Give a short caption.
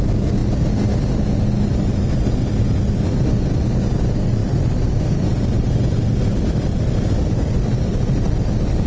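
Steady low drone of a light amphibious plane's engine and propeller, heard from inside the cabin in cruising flight, holding one pitch throughout.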